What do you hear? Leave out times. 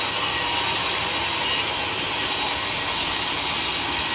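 Vertical band saw cutting lengthwise through a teak log: a steady, continuous noise of the running blade sawing through the wood.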